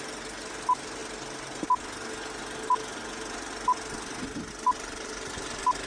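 Radio time-signal pips: six short beeps of the same pitch, one a second, over a steady static-like hiss.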